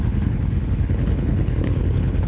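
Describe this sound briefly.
Sport quad bike (ATV) engines running close by, a steady loud idle with throttle blips and revs several times over.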